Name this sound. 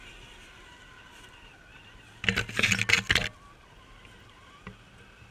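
RC car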